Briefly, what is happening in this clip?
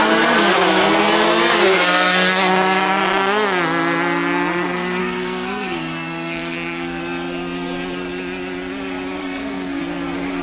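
Two-stroke engines of a Yamaha Banshee 350 quad (parallel twin) and a Yamaha RXZ motorcycle (single) accelerating hard at full throttle.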